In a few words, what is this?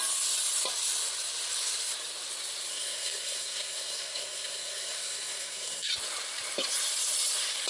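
frying pan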